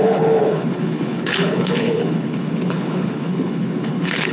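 Plastic blister-pack lure packaging being handled: two sharp plastic clicks about one and a half seconds in and a few softer taps near the end, over a faint steady hum.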